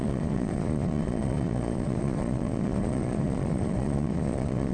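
Quest Kodiak 100's turboprop engine and propeller running steadily, heard inside the cockpit as an even, unchanging noise with a thin, steady high tone above it.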